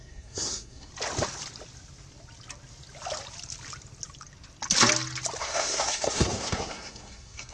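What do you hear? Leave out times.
Shallow pond water splashing and sloshing in irregular bursts as hands grope through it for fish.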